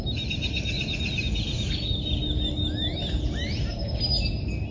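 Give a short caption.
A flock of birds feeding on the ground, great-tailed grackles among them, calling throughout: many short chirps and whistles, with buzzy rattling trills several times. A steady low rumble lies underneath.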